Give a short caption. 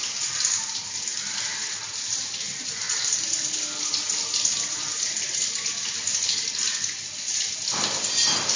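Eggs frying in hot oil in a kadai.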